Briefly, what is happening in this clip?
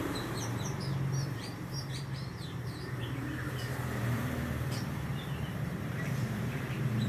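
A young male Oriental magpie-robin of the white-breasted form singing in quick, short, high whistled notes.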